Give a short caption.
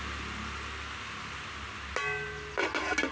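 Brinjal curry sizzling in a steel kadai over a wood fire, with a steel spatula scraping and clinking against the pan.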